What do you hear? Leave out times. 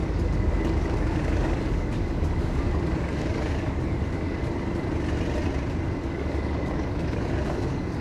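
Class 37 diesel-electric locomotive's English Electric V12 engine running steadily as the locomotive pulls slowly away, growing slightly fainter.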